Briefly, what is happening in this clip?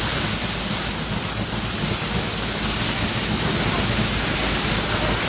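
Steady rushing noise, like wind over the microphone, with no distinct events.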